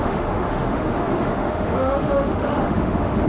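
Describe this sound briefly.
Steady rushing noise of a snow tube being pulled up a tubing-hill tow rope: the tube sliding over groomed snow and wind on the microphone, with faint distant voices of people on the hill.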